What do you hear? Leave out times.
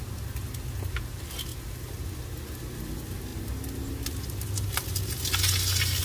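Beef burger patties sizzling and crackling in their fat on a gas grill.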